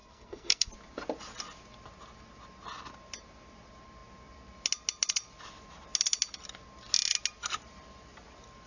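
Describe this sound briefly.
Ratcheting crimping pliers clicking as they close on a wire terminal: several short runs of sharp, quick ratchet clicks with pauses between them.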